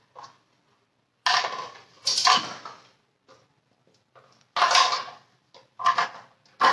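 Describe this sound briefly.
Hard plastic toys clattering and scraping on a hard floor as a Labrador puppy noses and pushes them about: irregular bursts of knocks and scrapes with short pauses between.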